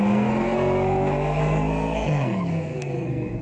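Chevrolet Nova's engine held at high revs through a burnout, its pitch rising a little and then dropping sharply about two seconds in as the revs come off.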